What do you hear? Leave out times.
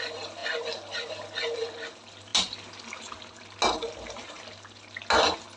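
Chicken masala frying in ghee in a metal karahi, stirred with a metal ladle.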